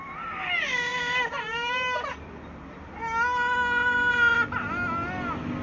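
Toddler boy crying: a wavering wail about a second in, then a longer wail held at a steady pitch.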